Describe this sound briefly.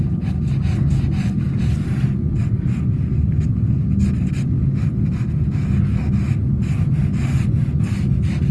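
Sienna Conté pencil sketching on paper: light scratchy strokes in irregular runs, over a steady low hum.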